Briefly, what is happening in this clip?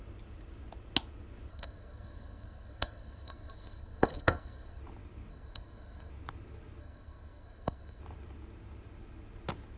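Pliers clicking and tapping on the master link of a new motorcycle chain while its spring clip is worked at, which won't come off. Irregular sharp metal clicks over a steady low hum.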